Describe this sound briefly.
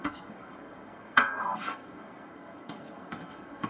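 Dough balls deep-frying in oil in a wok with a steady sizzle.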